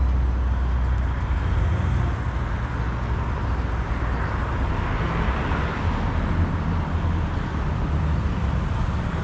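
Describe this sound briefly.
A lowrider car's engine rumbling steadily as it drives across the lot.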